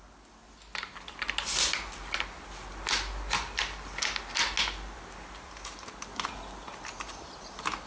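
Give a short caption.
Clusters of small clicks and metallic taps as bicycle parts are handled and fitted: a saddle being clamped onto its seatpost, and a Campagnolo brake caliper being adjusted with an Allen key.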